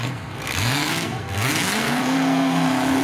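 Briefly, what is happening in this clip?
Demolition derby stock trucks' engines, running through exhaust pipes that stick straight up through the hood.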